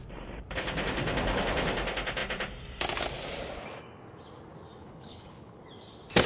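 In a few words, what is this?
toy gun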